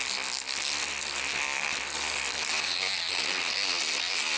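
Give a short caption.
A few light clicks as the pick and tension wrench are set.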